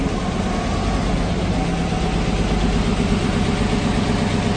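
1971 VW Westfalia bus's air-cooled flat-four engine idling steadily.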